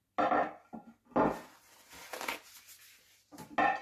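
A hard plastic paint palette being handled and knocked against a wooden tabletop: three sharp knocks, the last near the end, with lighter clatter and rustling between.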